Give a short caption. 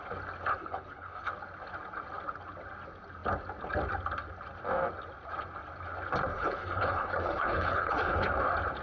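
Water slapping and splashing against the hull of a 470 sailing dinghy under way, with a low wind rumble and frequent short knocks and slaps.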